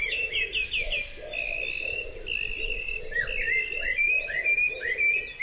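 Dawn chorus field recording: several birds singing at once, with quick repeated chirps and short warbled phrases overlapping and a lower repeated sound underneath.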